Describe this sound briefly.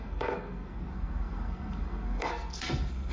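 Sharp wooden knocks from a whack-a-mole cat toy as its pegs are pushed and the toy mice pop up through the holes, a few separate knocks.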